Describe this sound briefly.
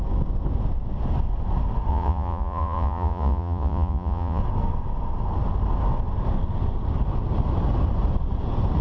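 BMW F10 5 Series sedan driven at speed on a race circuit, heard from inside the cabin: steady engine, tyre and wind noise.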